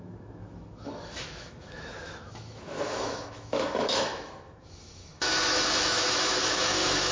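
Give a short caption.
Cordless drill pre-drilling fastener holes through thin painted sheet-metal gable trim.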